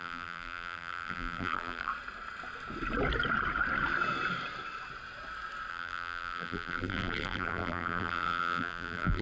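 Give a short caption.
Scuba diver breathing through a regulator.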